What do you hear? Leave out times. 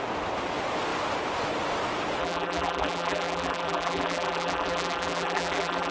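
Motor scooter ridden at cruising speed: a steady, loud rush of wind on the microphone with the scooter's engine running underneath.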